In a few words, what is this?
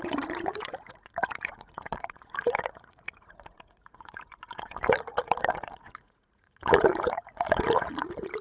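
water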